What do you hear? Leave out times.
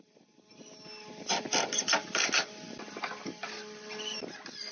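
Wooden cabinet panels being handled and shifted on a wooden workbench.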